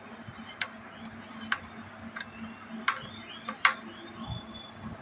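Sharp metallic clicks and taps, about five spread over the few seconds, from an Allen key working the bolts of a bicycle's mechanical disc brake caliper, over a faint steady hum.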